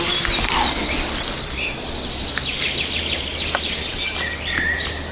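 Outdoor ambience of birds and insects: a few short chirps and a faint high buzz, with scattered small clicks and taps throughout.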